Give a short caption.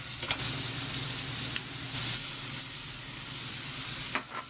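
Shrimp, mussels and sliced vegetables frying in lemon dill butter in a pan, with a steady sizzle and the clink and scrape of tongs stirring.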